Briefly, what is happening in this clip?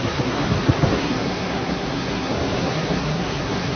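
Ocean surf breaking and washing up the beach.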